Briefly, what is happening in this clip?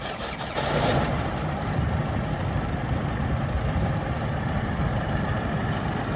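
Self-propelled corn harvester's diesel engine starting up.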